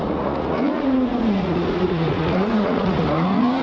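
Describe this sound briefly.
Mk2 Ford Escort rally car on a loose gravel stage.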